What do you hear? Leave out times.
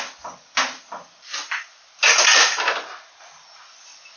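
A series of short clatters, knocks and rustles from things being handled, like cupboard doors or drawers and objects set down, spaced irregularly with quiet gaps between them.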